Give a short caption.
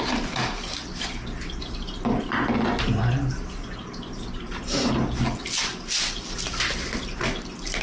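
Water dripping and running in a sink, with a low steady hum.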